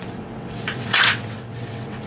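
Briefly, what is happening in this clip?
Bubble wrap popping under a plastic pipe rolled across it by hand: sharp pops in scattered clusters.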